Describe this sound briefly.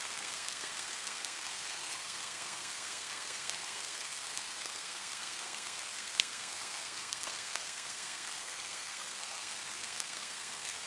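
Steady rain falling, an even dense hiss with scattered faint drop ticks.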